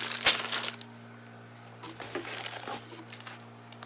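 Clear plastic bag of small metal racking hardware crinkling as it is handled and lifted out of a cardboard box, in two bursts, the louder one about half a second in.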